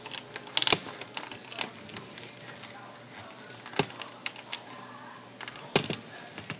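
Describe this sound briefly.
A few irregular, spaced-out clicks of computer keyboard keys being pressed.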